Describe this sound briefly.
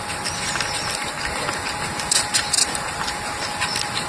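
Cat eating raw chicken and egg from a bowl.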